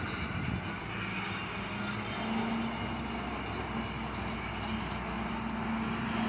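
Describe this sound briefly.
Diesel engine of a Hino dump truck running as the truck drives past close by.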